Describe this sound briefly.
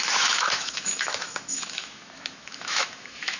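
Scattered clicks and crinkles of food packaging being handled.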